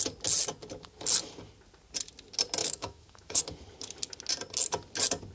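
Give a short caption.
Hand ratchet clicking in quick runs as the nuts on a Lambretta engine's bearing cover plate are tightened crosswise.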